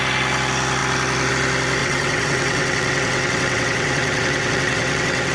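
Engine running steadily at an unchanging speed, heard up close in the engine bay next to the cooling fan and the air-conditioning compressor.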